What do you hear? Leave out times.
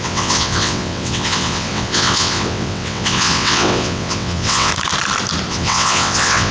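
Fingers pressing and poking floppy slime in a plastic tub, making the air bubbles trapped in it pop with faint, irregular little clicks and crackles.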